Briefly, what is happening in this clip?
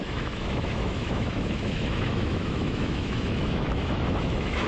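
Wind buffeting the microphone of a camera on a moving mountain bike.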